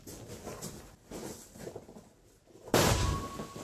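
A single shot from an AK-200 assault rifle in 5.45 mm, with its long barrel and standard flash hider, firing a 7N6 cartridge. The shot comes about three seconds in, loud and sudden, with a long echoing tail in which a thin ringing tone lingers.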